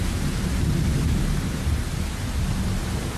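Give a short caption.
Thunderstorm.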